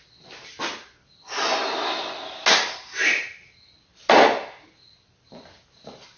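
A short rustle, then two sharp knocks about a second and a half apart, the second the loudest, with a few faint taps after: handling and knocking noise in a small room.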